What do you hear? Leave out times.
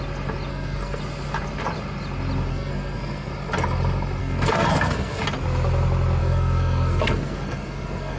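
JCB 3DX backhoe loader's diesel engine running steadily and rising in level now and then as the backhoe digs, with scattered knocks and clanks from the bucket and soil.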